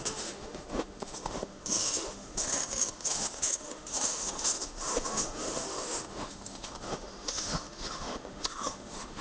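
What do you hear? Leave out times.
A spoon scraping and scooping thick, packed frost off freezer shelves. Many small crunchy crackles run throughout.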